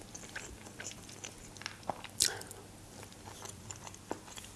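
A person chewing a mouthful of food close to the microphone: soft wet mouth clicks, with one sharper click about two and a half seconds in.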